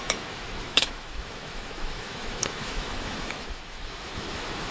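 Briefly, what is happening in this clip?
Steady outdoor hiss of wind and surf, rising and falling in slow swells.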